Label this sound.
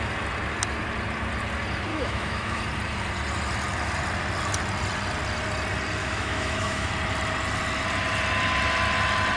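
engine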